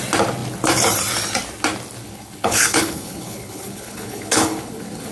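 Metal spoon scraping and knocking against a steel pan, in irregular strokes with pauses, as cooked rice is mixed into tamarind pulihora paste, over a faint steady sizzle from the pan on the stove.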